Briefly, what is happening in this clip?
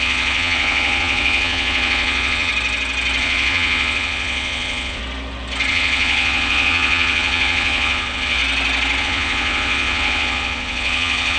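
Scroll saw running, its reciprocating blade cutting through a wooden dovetail tail board.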